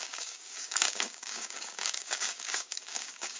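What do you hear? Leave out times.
A plastic postal mailer being torn open and handled, its plastic packaging crinkling and rustling in quick, irregular bursts.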